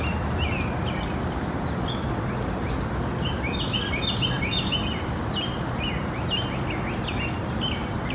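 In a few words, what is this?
birds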